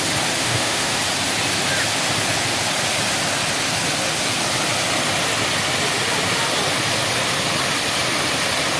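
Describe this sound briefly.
Small waterfall pouring over a stone ledge into a shallow pool: a steady, unbroken rush of splashing water.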